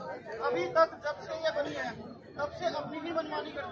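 Speech only: a man speaking to a crowd through a handheld microphone, with crowd chatter.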